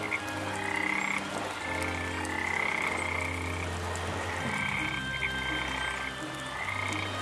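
A chorus of frogs croaking: long, low, drawn-out croaks under shorter, higher calls that repeat about once a second.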